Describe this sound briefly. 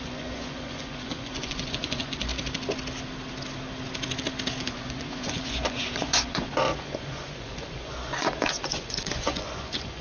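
Felting needles stabbing again and again into a ball of wool, a faint run of quick crunchy pokes and scratches with now and then a sharper click.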